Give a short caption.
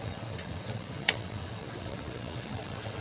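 Sharp metallic clicks of hand tools working on the carburetor of a Suzuki Multicab's F6A engine. There are three clinks.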